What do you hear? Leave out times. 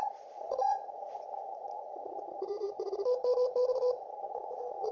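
A FlexRadio FLEX-1500 shortwave receiver on the 20-metre CW band, heard through a narrow filter: a steady band of hiss with several Morse code signals beeping at different pitches as the receiver is tuned down through the band.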